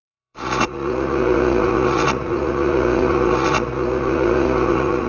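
Straight-piped Ski-Doo 800 E-TEC two-stroke twin snowmobile engine idling loudly with no muffler, starting abruptly about half a second in and cutting off at the end. Three brief hissing bursts ride over the steady idle about a second and a half apart.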